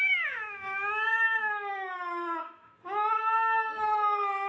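Domestic cat caterwauling in a face-off with another cat through a glass door: two long, loud yowls. The first slides down in pitch and fades out just short of three seconds in. After a brief break the second starts and holds a steady pitch.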